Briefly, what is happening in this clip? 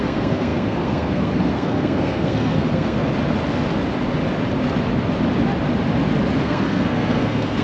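Steady outdoor noise of wind on the microphone and canal water, with tour boats moving on the canal.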